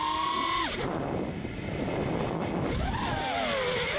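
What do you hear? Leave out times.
FPV quadcopter's brushless motors (iFlight Xing-E 2207 1700KV) and propellers whining from the onboard camera. The whine holds steady.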